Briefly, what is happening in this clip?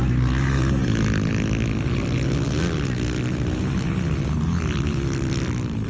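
230cc motocross dirt bike engines running close by, the revs rising and falling several times.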